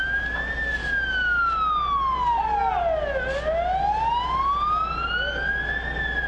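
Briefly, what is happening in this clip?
Emergency-vehicle siren sounding a slow wail.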